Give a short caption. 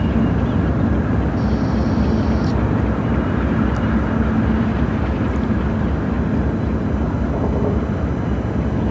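GE ES44DC diesel-electric locomotive's V12 engine running under power as it moves a string of freight cars, a steady low diesel drone.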